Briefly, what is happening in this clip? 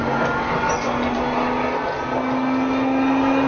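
Sotetsu New 7000 series train under power, its Hitachi GTO-VVVF inverter and traction motors whining in several tones that climb slowly in pitch.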